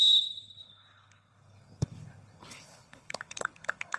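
Referee's whistle, one short blast at the start, signalling the penalty. About two seconds later comes a single sharp thud of the ball being kicked, followed by scattered shouts from onlookers.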